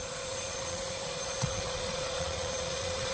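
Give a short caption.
Steady whirring motor noise with a constant hum, under a few short knocks and clicks from the car's rear seat being handled and worked loose.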